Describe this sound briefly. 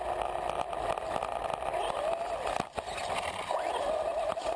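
Radio-controlled car's motor and drivetrain whining, rising and falling in pitch with speed, heard from on board, with its tyres grinding over gravel and dry leaves.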